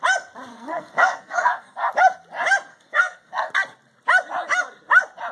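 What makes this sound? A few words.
dog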